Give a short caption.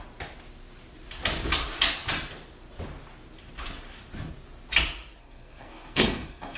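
Scattered knocks, scuffs and clicks of a large dog getting up and shifting about on a hard floor.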